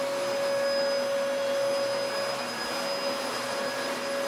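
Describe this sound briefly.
Vacuum cleaner running steadily: an even rush of air with a constant mid-pitched motor tone and a faint high whistle above it.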